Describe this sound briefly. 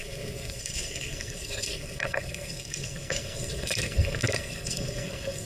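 Water sounds from sea kayak paddling: paddle blades dipping and dripping, with small waves lapping at the hull. A few sharper splashes or knocks stand out.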